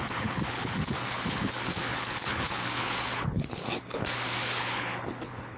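Close handling noise of a handheld camera: rubbing, clicks and scrapes over a steady hiss and low hum that drops away about three and a half seconds in.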